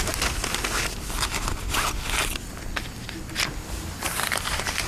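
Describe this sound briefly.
Newspaper pages rustling and crinkling as they are handled, in an irregular string of soft crackles with a few sharper ones.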